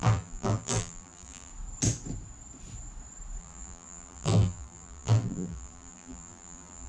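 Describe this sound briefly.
Casino chips clacking as they are picked off stacks and set down on a felt craps table layout.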